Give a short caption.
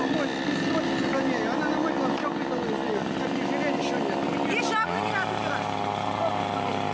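A chainsaw engine runs steadily.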